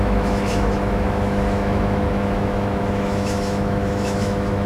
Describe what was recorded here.
audio_bialystok soundscape, the sound of power generator, at the galery located in the former power plant